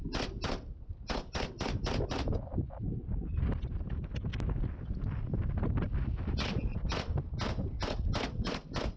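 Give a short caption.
Carbon-alloy DIY MAC 9mm upper firing strings of rapid shots.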